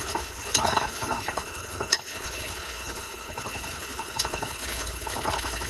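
Electric hand mixer running steadily, its beaters churning a thick creamed butter, sugar and egg cookie dough in a glass bowl. A few sharp clicks of a fork against the glass bowl cut through.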